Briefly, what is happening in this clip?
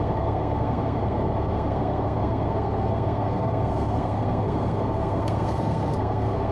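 Caterpillar C-9 ACERT diesel engine of a 2004 Neoplan AN459 articulated bus, heard from the rear seats close to the engine, running steadily as a low drone with no change in pitch.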